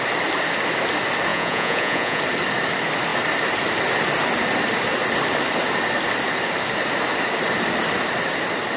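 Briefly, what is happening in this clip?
Steady insect chorus, like crickets chirring at night, with a fast, even high pulsing over constant high tones.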